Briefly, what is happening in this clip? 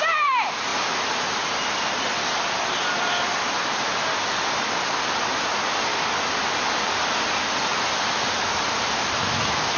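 Steady wind noise on the microphone with faint, distant shouts from players and onlookers on the field.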